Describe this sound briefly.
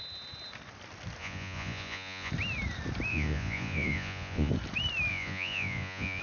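A released flock of racing pigeons taking off from their transport crates.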